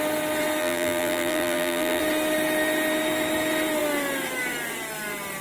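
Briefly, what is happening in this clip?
Electric kitchen mixer grinder blending jamun fruit into a paste.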